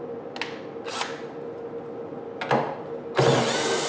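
DeWalt cordless drill/driver with a socket bit backing nuts off the router table stand's carriage bolts: a few short bursts, then a longer run starting about three and a half seconds in.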